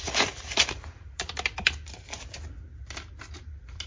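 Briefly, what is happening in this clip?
Paper banknotes being flicked and counted by hand, a dense run of crisp rustles and snaps with a few brief pauses, mixed with taps on the plastic keys of a desk calculator.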